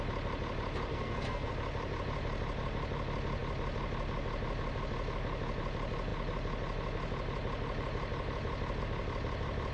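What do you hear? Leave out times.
Allis-Chalmers D17 diesel tractor engine running steadily.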